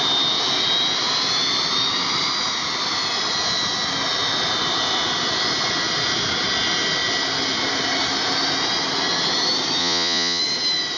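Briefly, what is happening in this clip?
Boeing 727 freighter's rear-mounted Pratt & Whitney JT8D jet engines whining steadily as it taxis, with high tones that slowly rise and fall several times.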